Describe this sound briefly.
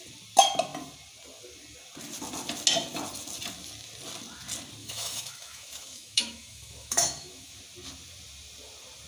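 A steel spatula scraping and clinking against a flat tawa as a stuffed paratha is pressed and turned while it roasts in oil.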